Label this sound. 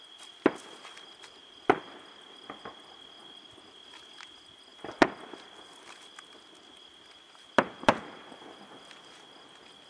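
fireworks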